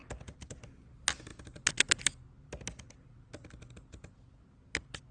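Computer keyboard typing: scattered keystrokes, with a quick run of louder strokes about one and a half seconds in.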